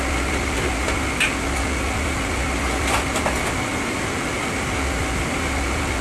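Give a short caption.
Steady drone of a commercial kitchen's ventilation and burners, with frequent clinks and scrapes of a metal ladle working a wok.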